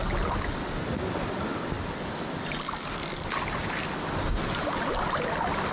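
Water sloshing and lapping, with a few faint clicks and ticks.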